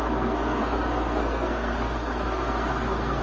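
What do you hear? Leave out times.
Countertop blender running steadily at full speed, blending corn cake batter.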